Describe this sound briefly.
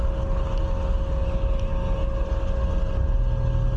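Ship's engines running.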